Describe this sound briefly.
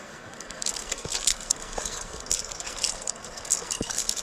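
Close handling noise of a climber moving on a rock slab: hands and fleece sleeve scuffing and brushing over the rock.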